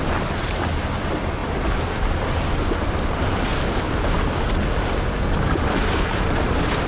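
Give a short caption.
Boat engines running over choppy water, with wind noise on the microphone.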